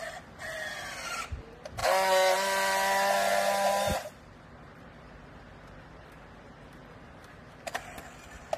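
Battery-powered handheld strapping tool tensioning a plastic bale strap: two short motor whines sliding down in pitch as the strap tightens, then a loud steady buzz for about two seconds as the tool friction-welds the strap, cutting off sharply. A couple of sharp clicks near the end.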